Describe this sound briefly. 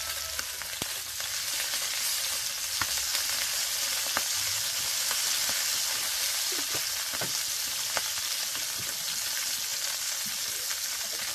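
Small whole fish sizzling steadily as they fry in oil in a pan over a wood fire, with a few light clicks of chopsticks against the pan.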